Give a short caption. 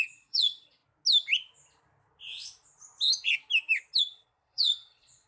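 Caged male green leafbird (cucak ijo mini) singing actively: phrases of quick, sharply down-slurred high whistles and chirps, repeated one after another with short pauses between them.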